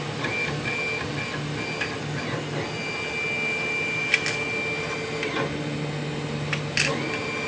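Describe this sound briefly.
Small metal clicks and scrapes of a brass lock cylinder and its pins being handled while it is reassembled, with a few sharp ticks and two short scraping bursts, over a steady hum.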